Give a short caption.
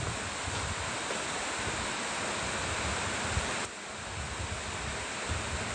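Heavy rain pouring down in a steady, loud hiss.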